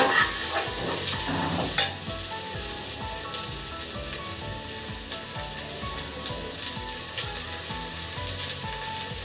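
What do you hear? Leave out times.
Food frying and sizzling in hot oil in an aluminium pressure cooker.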